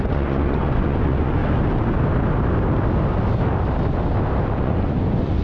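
Steady, loud wind noise buffeting a skydiver's helmet-camera microphone during canopy flight down to the landing area.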